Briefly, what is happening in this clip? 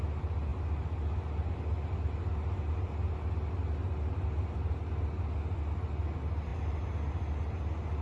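KiHa 183-1000 series diesel railcars pulling away from a station platform.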